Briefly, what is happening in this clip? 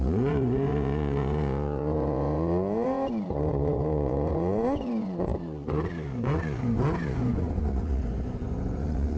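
A Kawasaki Ninja H2's supercharged inline-four is blipped several times.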